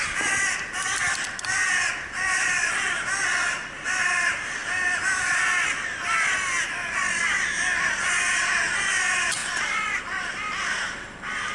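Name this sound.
crow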